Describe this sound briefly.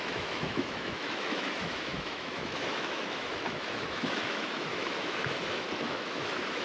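Wind buffeting the microphone over small waves lapping against a boat's hull: a steady rushing noise with irregular low knocks of water.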